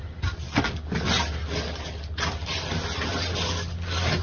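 Rustling and crinkling of a thin clear plastic sleeve and a paper cross-stitch chart being handled, in irregular bursts.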